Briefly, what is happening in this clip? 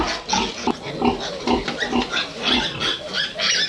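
Piglets squealing loudly and continuously while being held up and restrained for iron injections.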